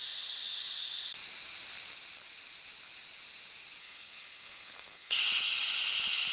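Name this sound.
hiss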